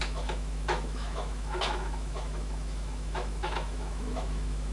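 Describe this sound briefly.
Irregular small clicks and taps from a metal workpiece being handled and set down on a milling machine's vise and table.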